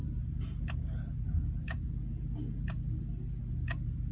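A clock ticking quietly and evenly, about once a second, over a low steady room hum.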